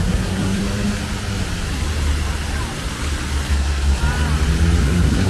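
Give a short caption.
City street traffic with a steady low rumble. Several vehicle engines rise in pitch as they pull away and accelerate past, one after another.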